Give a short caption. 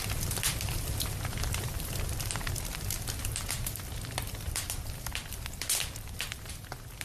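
Wood fire crackling in a fireplace.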